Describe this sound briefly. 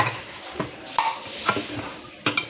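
Can-opener blade of a pair of kitchen scissors levering its way round the lid of a tin can: a run of sharp, irregular metallic clicks and scrapes, a few of them ringing briefly.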